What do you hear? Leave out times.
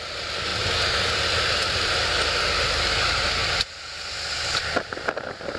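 Cabin noise of a single-engine propeller light aircraft on approach and landing: the engine and propeller run steadily under a heavy hiss of rushing air.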